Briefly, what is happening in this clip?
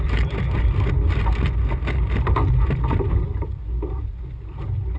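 Wind buffeting a camera microphone mounted on the deck of a Laser 2000 sailing dinghy.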